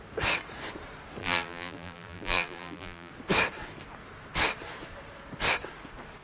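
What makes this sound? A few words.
breathing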